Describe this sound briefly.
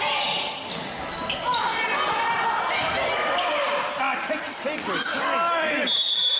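Basketball game sounds in a large gym: the ball bouncing on the hardwood floor and sneakers moving, under continuous voices of spectators and players.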